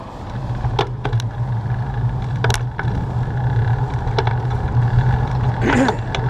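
Road bicycle rolling on pavement: wind rumbling on the handlebar camera's microphone and tyre noise, growing louder about half a second in, with a few sharp clicks and rattles from the bike.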